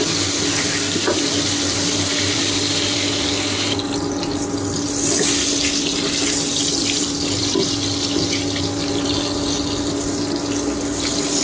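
Pieces of pointed gourd sizzling steadily as they shallow-fry in oil in a pan, with two light knocks from a wooden spatula.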